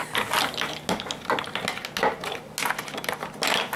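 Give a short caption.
Makeup items being rummaged through and handled.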